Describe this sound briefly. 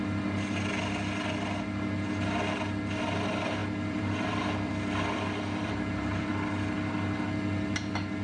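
A small wood lathe runs with a steady hum while a skew chisel shaves a spinning walnut pencil blank in repeated scraping passes.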